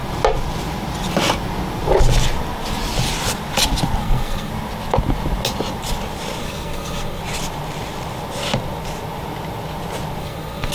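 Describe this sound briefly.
Irregular light clicks and knocks from a plastic cup being handled.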